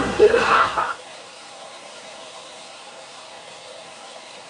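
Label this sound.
outdoor ambience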